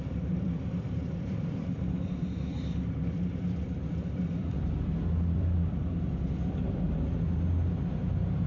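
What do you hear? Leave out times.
Wright Eclipse single-deck bus on the move, heard from inside the passenger saloon: a steady engine and drivetrain rumble, with fainter whining tones that rise and fall as the bus picks up and eases off speed.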